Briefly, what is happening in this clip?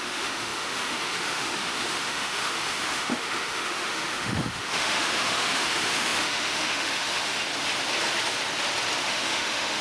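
Steady hissing din of electric toy trains running on metal track.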